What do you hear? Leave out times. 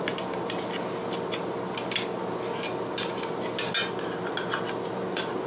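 Thin metal heart-shaped tin box clinking and tapping as its lid and base are handled and pressed closed: a scatter of light metallic clicks.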